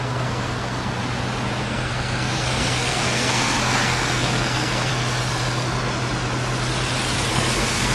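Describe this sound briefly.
Fire engine's pump engine running steadily under a constant hiss of hose spray and steam off the burning car.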